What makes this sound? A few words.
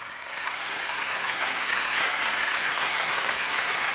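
applause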